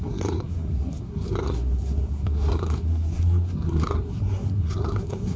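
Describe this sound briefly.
Domestic cat purring steadily while being stroked, the purr swelling and easing in a slow, even rhythm.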